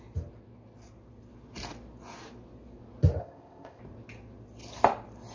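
Kitchen knife slicing a peeled cucumber on a wooden cutting board: a few separate knocks of the blade striking the board, spaced a second or more apart, the loudest about halfway through.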